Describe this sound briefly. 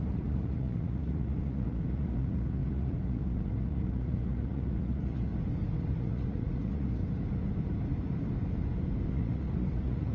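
Jet airliner cabin noise at a window seat: a steady, deep rumble of engines and airflow, with a faint steady whine over it.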